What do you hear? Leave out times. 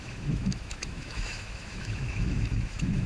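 Sea kayak moving through choppy water: paddle strokes and water splashing and lapping at the hull, with irregular gusts of wind buffeting the microphone.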